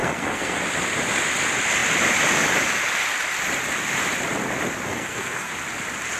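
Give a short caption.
Ocean surf washing and breaking close in at the shoreline.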